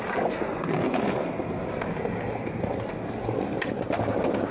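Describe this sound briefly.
Skateboard wheels rolling on smooth concrete, the noise swelling and fading as the board speeds up and slows, with several sharp clacks of the board popping and landing.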